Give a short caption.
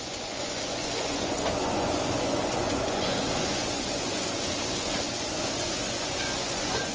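A few sharp clacks.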